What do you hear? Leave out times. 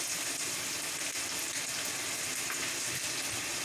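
Ribeye steak and baby bella mushrooms frying in butter in a hot pan: a steady sizzle with scattered crackles and pops.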